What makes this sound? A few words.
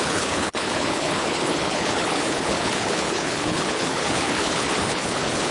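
rain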